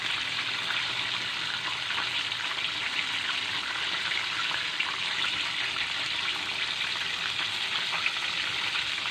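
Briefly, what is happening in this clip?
Chicken pieces deep-frying in hot oil in a metal pan: a steady sizzle with fine crackling.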